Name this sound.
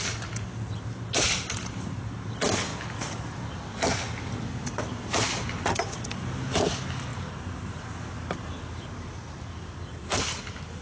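hatchet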